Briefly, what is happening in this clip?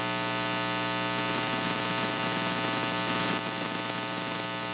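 Loud, steady electrical mains hum: a buzz with many evenly spaced overtones over a hiss of static, unchanging throughout.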